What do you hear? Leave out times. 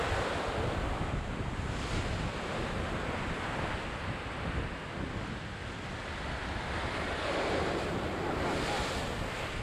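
Ocean surf churning against the jetty below, over a steady low rumble of wind on the microphone.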